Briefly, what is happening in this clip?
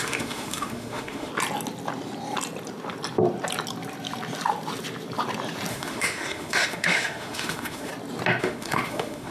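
Two people chewing and biting into cauliflower-stuffed parathas dipped in curd: a constant run of wet, smacking eating sounds, with a few sharp clicks of a spoon against a bowl.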